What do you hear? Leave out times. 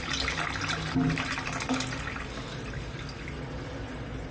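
A toilet flushing.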